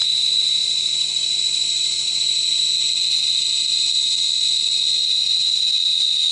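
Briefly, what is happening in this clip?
Bandsaw resawing a strip of 2x12 lumber into thin planking stock.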